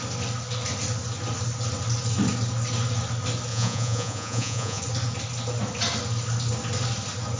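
A steady rushing, water-like noise over a continuous low hum, with no distinct single event.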